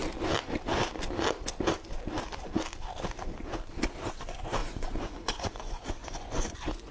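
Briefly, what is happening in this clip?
Close-miked biting and chewing of pressed shaved ice flecked with rose petals: steady crisp crunching and crackling.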